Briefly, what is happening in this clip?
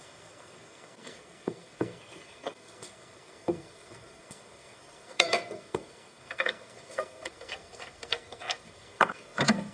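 Hand tools working on a rusty steel generator housing: scattered metal clanks and knocks as bolts are undone with a socket wrench and parts are handled.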